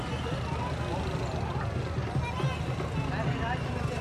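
Crowd of many men's voices talking and calling over one another, with a steady low rumble underneath.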